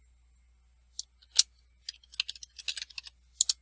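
Computer keyboard keystrokes as a password is retyped at a terminal prompt: two separate taps, then a quick irregular run of taps, and a final close pair of taps near the end.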